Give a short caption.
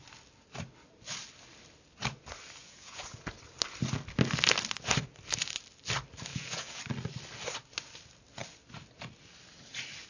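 Hands squishing, pressing and stretching thick white slime: irregular sticky clicks, pops and tearing crackles.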